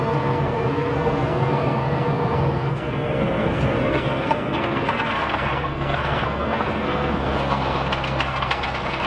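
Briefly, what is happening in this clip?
Sukhoi Superjet 100's twin PowerJet SaM146 turbofans at takeoff power as the jet accelerates down the runway: a loud, steady jet noise with a held whine.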